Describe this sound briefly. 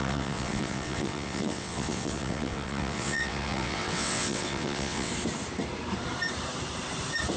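InterCity 125 (HST) train moving past with a steady rumble and a rhythmic clatter of its Mk3 coach wheels over the rail joints.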